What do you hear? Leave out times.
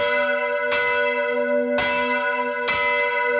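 Church tower bell swung by a hand-pulled rope, its clapper striking over and over in a steady rhythm, each stroke ringing on into the next.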